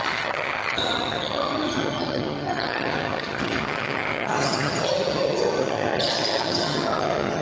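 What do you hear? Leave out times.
A basketball game in a large gym: the ball bouncing on the hardwood floor, with scattered players' voices calling out. Everything echoes in the hall.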